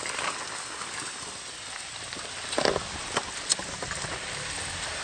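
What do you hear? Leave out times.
Haval H9 SUV crawling slowly over a rocky trail: tyres crunching and knocking on loose stones over a low engine rumble.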